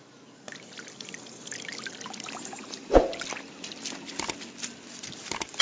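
Homemade RC boat's propeller churning the pond water: a crackling, splashing trickle that builds from about half a second in, with a loud thump about two and a half seconds in. Near the end a bell-like chime rings out.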